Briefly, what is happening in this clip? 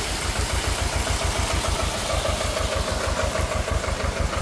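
Small tractor's diesel engine chugging at low revs with an even, low thumping beat as it crawls over loose rock.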